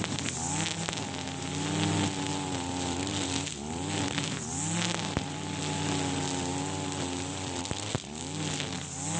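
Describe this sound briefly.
Husqvarna 542RBS 42cc two-stroke backpack brush cutter running hard with its 2.2 mm nylon line chewing through thick, tall grass.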